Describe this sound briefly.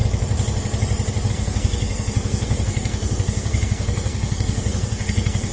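An engine running steadily at an even idle, a low constant hum with no change in speed.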